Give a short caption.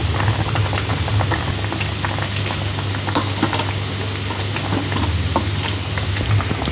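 A pot of melinjo-leaf and tempeh broth boiling: steady bubbling and crackling over a low steady hum.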